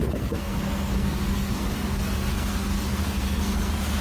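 Catamaran excursion boat under way: its engines give a steady low drone with one constant hum. Wind noise and the rush of the churning wake run through it.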